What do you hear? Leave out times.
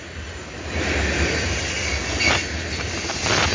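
Freight train of tank cars rolling past on a curve: wheels squealing in high, thin, wavering tones over a steady rumble, with repeated clacks of wheels over the rail joints.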